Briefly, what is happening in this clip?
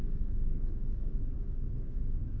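Parked car's engine idling steadily, heard from inside the cabin with a door open.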